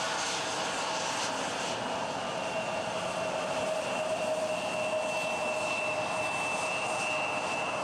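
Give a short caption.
Bombardier CRJ-700 regional jet's two rear-mounted General Electric CF34 turbofans running at low power as the jet taxis past.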